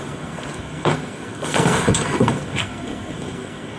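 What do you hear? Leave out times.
Unboxing handling: a cardboard box and its packing rustled and opened, and a small 12-volt slow cooker lifted out and set down, with scattered sharp knocks and taps.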